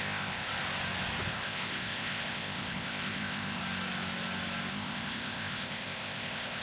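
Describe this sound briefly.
Fire engine running steadily with a low hum, under a constant hiss.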